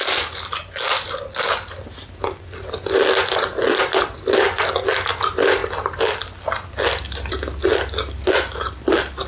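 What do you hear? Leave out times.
Corn chips dipped in cheese sauce being bitten and chewed close to the microphone: runs of crisp crunches with chewing in between.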